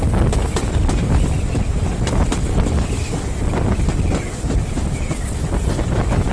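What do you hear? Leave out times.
Wind buffeting the microphone held out of a moving train's window, over the steady rumble of the coaches running on the rails.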